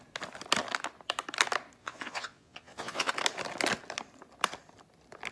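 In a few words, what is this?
plastic packet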